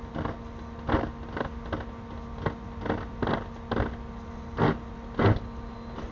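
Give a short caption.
Homemade sewer camera rig being pushed along a sewer pipe.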